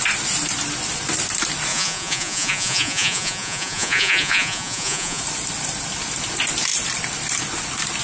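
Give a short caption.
Dough balls frying in hot oil in a pan: a quiet steady sizzle with many small irregular crackles and pops.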